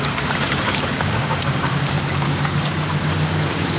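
Water running from a foot-pedal dog fountain into its metal bowl as a dog laps from it.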